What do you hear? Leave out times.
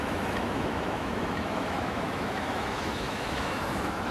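Dutch ambulance two-tone siren alternating between a high and a low note.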